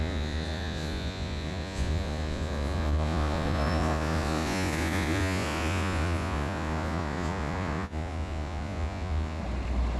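City street traffic noise, a steady low rumble with a vehicle passing by about halfway through.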